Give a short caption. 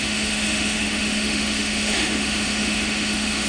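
SZ 33-037, a German class 52 2-10-0 steam locomotive, standing at rest under steam.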